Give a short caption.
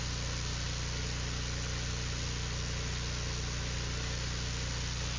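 Hustler 4200 psi gas pressure washer running steadily, its engine hum under the loud continuous hiss of the high-pressure spray blasting dirt off a concrete driveway.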